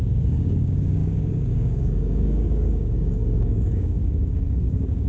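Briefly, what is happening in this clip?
Polaris RZR Turbo side-by-side engine running at low speed, its pitch rising and falling with the throttle.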